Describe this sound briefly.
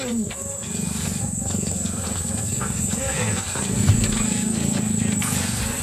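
Bull hippos fighting, giving deep rumbling bellows and grunts.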